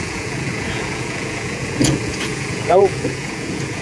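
Steady low hum of an idling engine, with one sharp click about two seconds in.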